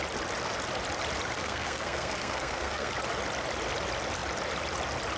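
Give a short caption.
Water flowing steadily in a continuous, even rush and splash like a stream.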